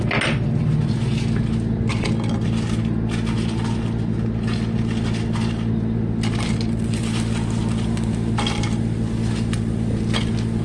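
Crisp fried chicken pieces being moved around in a skillet with a utensil: scattered clicks, scrapes and light crunching, with one sharp clunk about half a second in, over a steady low hum.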